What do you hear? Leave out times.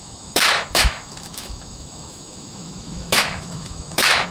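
Bergara BMR bolt-action .22 LR rimfire rifle firing and being worked at the bench: sharp cracks and clicks at irregular intervals.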